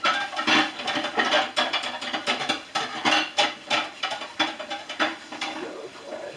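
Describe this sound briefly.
Dishes and cutlery clattering and clinking as they are handled at a kitchen sink.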